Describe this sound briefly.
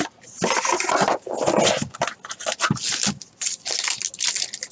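A trading-card pack's wrapper being torn open and handled, giving irregular crinkling and tearing rustles.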